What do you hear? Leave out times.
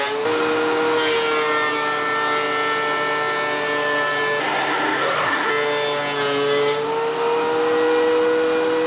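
DeWalt 735 thickness planer switching on with a sudden steady whine.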